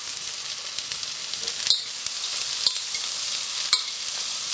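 Cauliflower, mushrooms and bean sprouts sizzling hard in a stainless steel wok over full gas. An ordinary kitchen spoon stirs them, knocking against the pan about once a second, four times from about two seconds in.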